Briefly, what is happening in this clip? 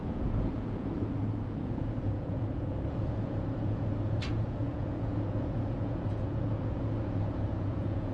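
Steady outdoor city drone: a low, constant mechanical hum of traffic and machinery.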